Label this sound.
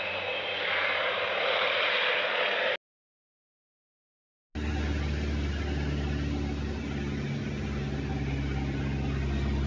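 airplane engine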